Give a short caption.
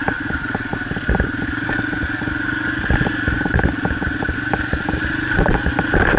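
Yamaha TT-R125's four-stroke single-cylinder engine running at a fairly steady pitch while riding, with frequent knocks and clatter from the bike going over bumps.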